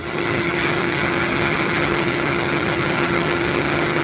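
High-pressure water jet from a cold-cutting fire-fighting lance running steadily: an even hiss over a constant pump hum.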